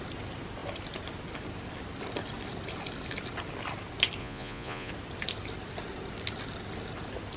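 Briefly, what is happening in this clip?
A person chewing and slurping a mouthful of black bean noodles, with short, wet clicks scattered throughout.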